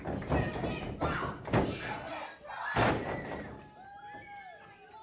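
Thuds of pro wrestlers' bodies hitting the ring mat as they grapple, about four impacts roughly a second apart with the loudest a little past halfway, under shouts and calls from a small crowd that includes children.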